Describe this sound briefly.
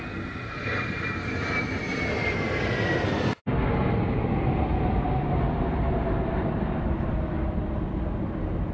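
Jet noise from a formation of four Su-30MK2 fighters flying past: a loud roar that builds, with a whine that falls in pitch as they pass.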